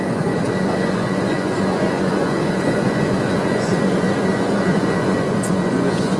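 Steady rush of engines and airflow inside an airliner cabin during the descent to land, with a thin high whine above it.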